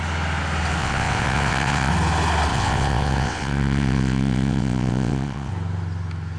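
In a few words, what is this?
rally car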